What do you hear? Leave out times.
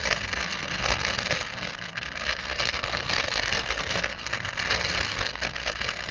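A vehicle's engine running steadily as it drives along, mixed with wind and road noise picked up by a camera riding on the vehicle.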